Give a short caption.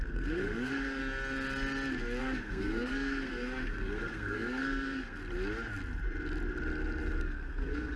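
Snowmobile engine revving up and down repeatedly while ploughing through deep snow, with a steady high whine over it and a heavy low rumble underneath.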